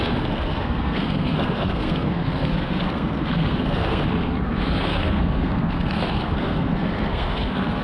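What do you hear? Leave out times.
Wind buffeting the microphone, a steady low rush with gusty swells, over choppy water lapping against a concrete sea wall.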